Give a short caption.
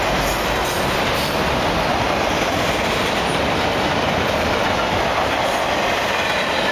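Union Pacific freight train approaching and passing, its diesel locomotives rumbling.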